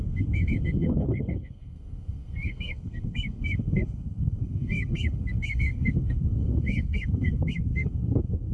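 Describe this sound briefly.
Wigeon whistling.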